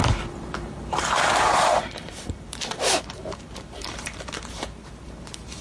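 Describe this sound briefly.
Cardboard box of cornstarch being handled and tipped.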